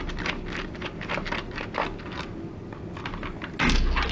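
Precision screwdriver backing a small screw out of a plastic case, with a string of light clicks and scrapes, then a sharp knock a little before the end and a smaller one just after.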